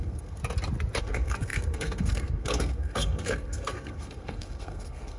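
Irregular light clicks and small rattles, with a few sharper clicks about two and a half to three and a half seconds in, from a glass door being handled and opened while dogs move about on the tiled floor behind it.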